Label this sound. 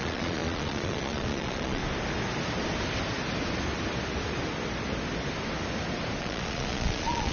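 river rapids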